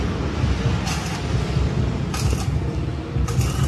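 Electric arc welding on steel truck-body panels: a continuous crackling arc, with a hissing surge about once a second.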